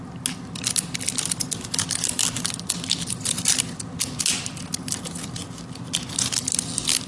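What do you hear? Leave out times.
Sticker wrapping being peeled off a plastic L.O.L. Surprise toy ball, unwound in a strip around the ball.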